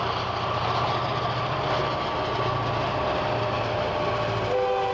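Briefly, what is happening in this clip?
Two T-class diesel-electric locomotives approaching and passing with a train in tow, their engines growing louder over the first two-thirds.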